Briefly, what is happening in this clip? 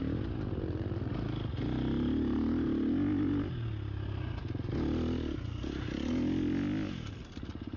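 Dirt bike engine running under a constantly changing throttle on a rough trail, its pitch climbing and falling with the revs and gear changes.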